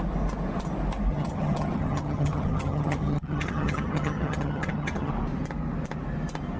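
Toyota Vios four-cylinder engine running through an aftermarket HKS muffler on a re-elbowed exhaust pipe, a steady deep exhaust rumble that drops out sharply twice, at the start and near the middle.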